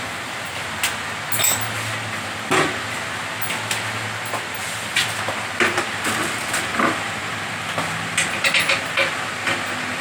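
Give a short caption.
Scattered short clicks and knocks at uneven intervals.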